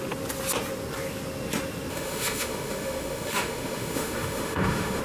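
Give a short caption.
Tarot cards being drawn from the deck and laid on a cloth-covered table.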